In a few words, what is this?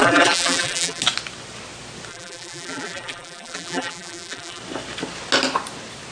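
nail stamping plate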